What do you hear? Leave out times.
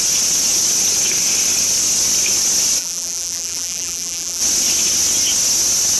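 A steady chorus of insects, a continuous high shrill that never lets up.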